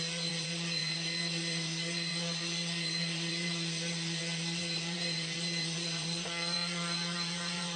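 Electric orbital sander running steadily as it wet-sands a repaired plastic car side skirt. There is a steady motor hum with a hiss of sandpaper rubbing the surface over it.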